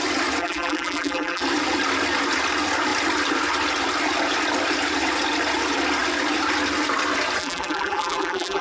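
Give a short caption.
Water running steadily in a shallow sheet over a flooded tiled floor.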